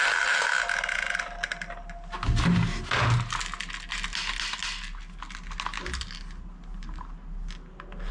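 Plastic toy pistols being handled over a cardboard box: scattered light clicks and knocks of hard plastic, with a couple of duller thumps about two and a half seconds in.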